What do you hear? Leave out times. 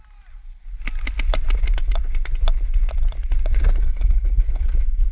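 A few faint bird chirps.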